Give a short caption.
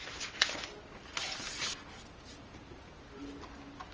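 Paper and plastic packaging of an iPad Magic Keyboard rustling and crinkling in close-up as the keyboard is unwrapped from its protective sheet and its paper documentation sleeve is handled. A few soft, low knocks come through as the keyboard is set down and moved on the table.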